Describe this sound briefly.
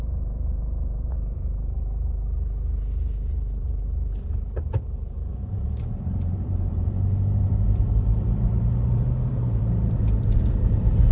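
Car engine idling steadily.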